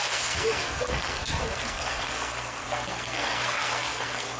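Pool water sloshing and trickling around people moving in the water, with a short sharp splash or knock about one and a half seconds in.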